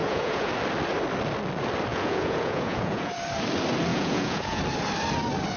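Heavy wind rush on the microphone of a ZMR250 racing quadcopter's onboard camera, with the whine of its electric motors and propellers faintly rising and falling in pitch as the throttle changes.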